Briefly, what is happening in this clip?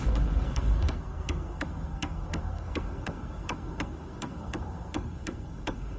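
Antique Sessions Clock Company mantel clock's spring-driven brass movement ticking steadily.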